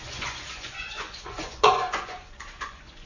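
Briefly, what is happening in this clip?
Hands splashing and sloshing water in plastic basins while washing freshly caught field fish, with scattered sharp knocks of the plastic basins and scoop.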